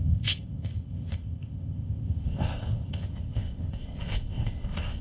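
Plastic clicks and rubbing from a Zhiyun Smooth 4 handheld phone gimbal and its mini tripod being handled and folded. There is one sharp click about half a second in and a scraping rub near the three-second mark.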